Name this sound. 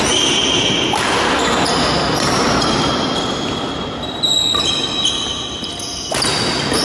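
badminton rally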